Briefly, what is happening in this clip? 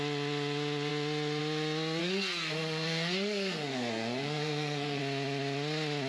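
Stock Stihl MS290 two-stroke chainsaw running at high throttle while cutting through a log.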